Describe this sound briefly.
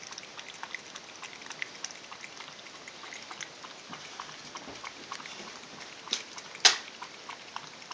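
A cat lapping water from a glass goldfish bowl.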